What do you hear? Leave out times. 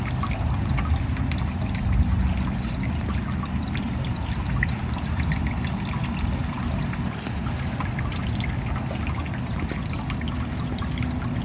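Shallow stream rushing and splashing over rocks in a small cascade: a steady churning of water.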